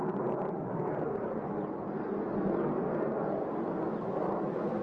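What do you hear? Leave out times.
Saab JAS 39 Gripen single-engine fighter flying aerobatics overhead: a loud, steady jet engine roar.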